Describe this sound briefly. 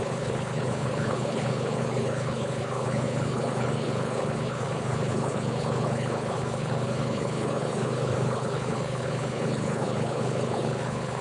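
Small engine-driven water pump running steadily at an even speed, pushing water through a hose into the drill pipe of a hand-bored well.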